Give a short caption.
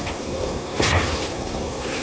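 Gloved hands lifting and setting racks of ribs back on a drum smoker's grill grate, with faint sizzling from the hot cooker.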